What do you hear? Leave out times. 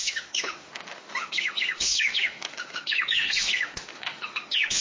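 Budgerigars chirping and chattering in fast, dense runs of high chirps, one run after another with short breaks, during mating. Sharp little clicks are scattered between the runs.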